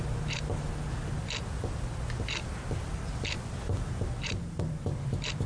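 A clock ticking steadily, about once a second, over a low steady hum, with a few fainter soft knocks in between.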